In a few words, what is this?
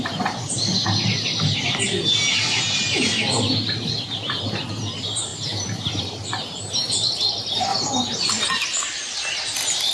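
chicken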